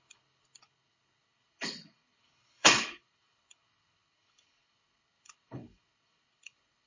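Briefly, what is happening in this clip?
Scattered computer mouse clicks, with a few louder short knocks.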